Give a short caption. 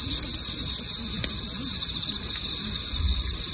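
Steady high chorus of night insects trilling, with a few short sharp crackles and pops from the wood fire.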